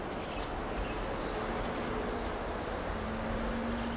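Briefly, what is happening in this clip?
Electric commuter train running past on the line, a steady rumble of wheels on rails.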